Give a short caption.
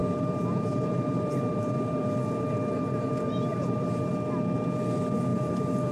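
Steady machine drone heard inside an airliner cabin on the ground, with a constant whine held at one pitch and a fainter higher overtone above it.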